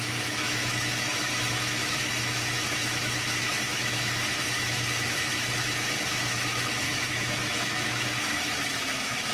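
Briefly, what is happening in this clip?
Homemade bandsaw running steadily, a motor hum with the whir of the wheels and blade, the blade tracking properly on the repaired upper wheel.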